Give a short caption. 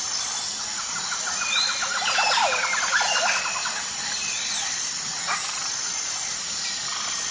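Jungle ambience: birds calling with short whistles and rapid trills over a steady, evenly pulsing high buzz.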